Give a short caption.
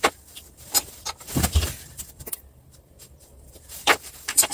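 Hand tools handled on a workbench.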